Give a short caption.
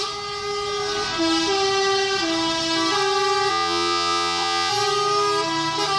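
Truck horns sounding continuously in an alternating two-tone pattern, several horn notes layered, over a low truck engine running.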